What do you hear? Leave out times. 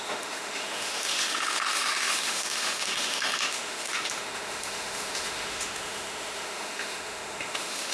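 A battered, flour-coated piece of fish sizzling in hot oil in a wok, with a spatula now and then knocking and scraping against the pan.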